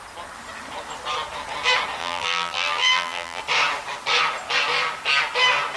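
Domestic goose honking in a rapid series of calls, about two or three a second, starting about a second in.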